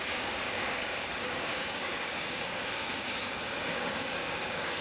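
Several hand-held gas torches burning with a loud, steady hiss as their flames heat the hub of a large metal machine wheel.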